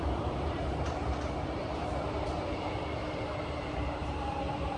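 Inside a CT251 metro train car running at speed: a steady rumble of wheels and running gear under a constant hum, with a few faint ticks. About four seconds in, a higher tone joins as the train runs in alongside a station platform.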